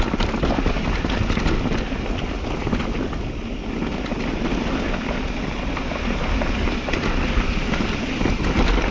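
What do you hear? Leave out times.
Mountain bike rolling fast over dirt singletrack: steady wind buffeting the microphone and tyre roar, with the bike's frame and chain rattling.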